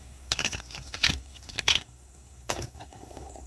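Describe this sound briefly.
Small plastic toy food pieces picked up and set down on plastic toy plates and a tray, giving light clicks and clatters at irregular moments.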